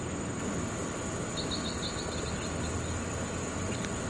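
Steady low rumble of a Boeing 787-10 airliner flying high overhead, under a steady high-pitched insect buzz. About one and a half seconds in, a small bird gives a quick run of chirps, and there is a single click near the end.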